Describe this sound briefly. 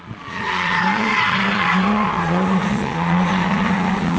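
BMW E36 saloon's engine revving hard and dropping back over and over through gear changes and lifts, with several bursts of tyre squeal as the car slides through corners.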